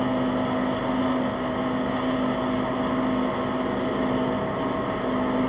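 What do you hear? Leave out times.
Steady drone of a large passenger ferry's engines and machinery as it comes in to berth.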